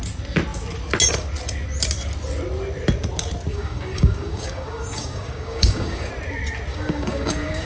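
Sharp metal clicks and clinks, spaced a second or more apart, as check valves are worked out of the brass pump head of a Kärcher HD 585 pressure washer with a small hand tool, over a low steady hum.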